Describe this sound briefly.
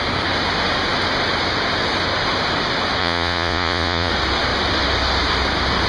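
Steady rain falling, an even hiss that does not change.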